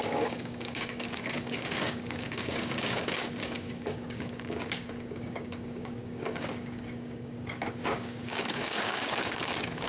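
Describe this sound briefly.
Gift wrapping paper crinkling, rustling and tearing as a toddler's hands pull at a wrapped present, in short irregular crackles.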